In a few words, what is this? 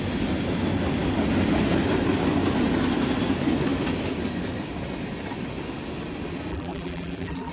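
freight train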